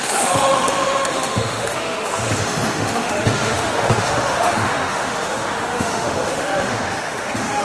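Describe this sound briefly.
Table tennis balls clicking off bats and tables in an irregular run of short, sharp hits from several tables in play. Voices and calls of players sound in the background.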